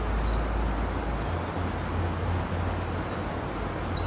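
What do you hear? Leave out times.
Rural outdoor ambience: a steady high insect drone with scattered short bird chirps.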